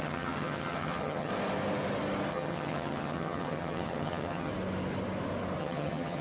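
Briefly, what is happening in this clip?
Scania truck's diesel engine pulling a heavily loaded lowboy trailer up a hill, loud and steady.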